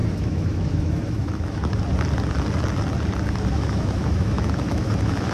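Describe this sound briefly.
Steady rain hiss on a wet city street over a continuous low rumble.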